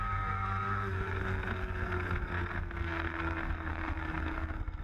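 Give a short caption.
Middleweight superbike racing motorcycle engine at high revs. Its note sinks and climbs again several times as the rider brakes into corners and accelerates out, with abrupt pitch steps at the gear changes.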